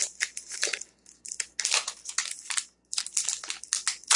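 Foil wrapper of a Pokémon trading-card booster pack crinkling as it is handled and opened: a quick, irregular run of sharp crackles with a couple of short pauses.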